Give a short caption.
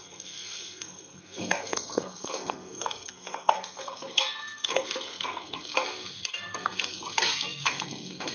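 A spoon stirring and scraping coconut pieces roasting in ghee around a stainless steel pan.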